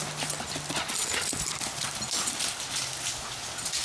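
Irregular footsteps on grass and mulch, a scatter of uneven clicks and scuffs, over a faint low steady hum.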